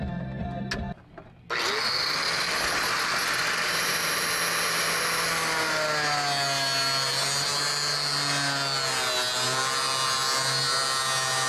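Handheld angle grinder running loud and steady from about one and a half seconds in, grinding into a plastic dashboard bezel. Its pitch wavers as the disc bites into the plastic.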